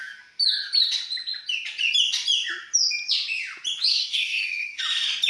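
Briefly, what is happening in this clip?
Caged chopi blackbirds (pássaro-preto) singing.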